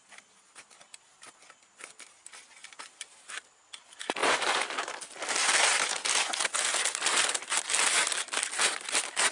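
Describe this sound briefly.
A small hand trowel scraping and digging into dry forest soil in irregular scratchy strokes.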